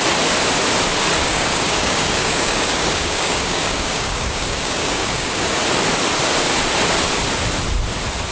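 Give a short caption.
Irrigation canal water pouring steadily through a row of openings in a concrete water-dividing weir and splashing into the pool below: a constant rush of falling water.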